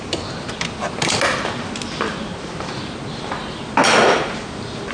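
Hard clicks from an automatic transmission dipstick being screwed home in its tube, a quick cluster of sharp clicks about a second in, then a short scraping rustle about four seconds in.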